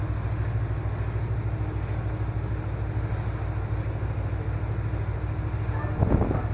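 Passenger boat's engines running with a steady low throb under the rush of wind on the microphone and the wash of the sea, with a brief louder sound about six seconds in.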